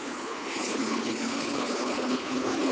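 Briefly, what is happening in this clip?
Garbage truck's diesel engine running as it drives along a street.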